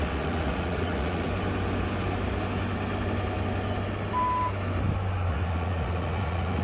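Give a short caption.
Heavy diesel earthmoving machine engine running steadily.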